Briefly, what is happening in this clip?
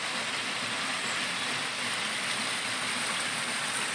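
Shallow moorland stream running over a stone bed.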